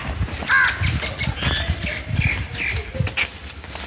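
Birds chirping and calling in short, scattered notes, over low irregular thuds.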